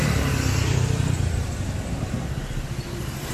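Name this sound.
vehicle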